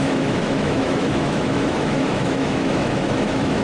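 Steady whir of a CNC spindle's water chiller, its fan and pump running with a faint low hum, while the machine sits idle.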